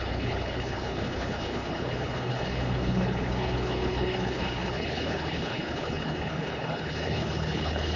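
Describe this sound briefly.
Twin-engine jet airliner's engines running as it comes in to land and touches down on the runway: a steady loud rush with a faint high whine.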